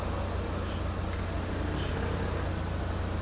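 Steady low rumble of running engines with a hiss of noise over it, and faint voices in the background.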